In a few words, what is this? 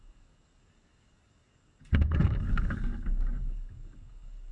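water balloon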